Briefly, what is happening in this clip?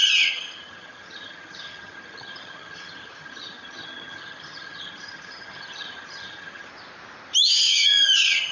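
Yellow-headed caracara calling.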